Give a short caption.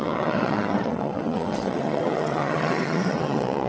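Road traffic passing.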